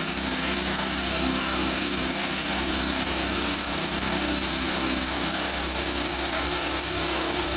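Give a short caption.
Norwood portable bandsaw mill's gas engine running at a low, steady speed.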